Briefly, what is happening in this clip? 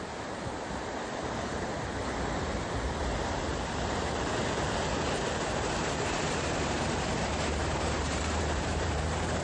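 A Land Rover Discovery wading slowly through deep floodwater: its engine running low and steady under the continuous rush and slosh of water pushed along its sides, growing louder as it comes past.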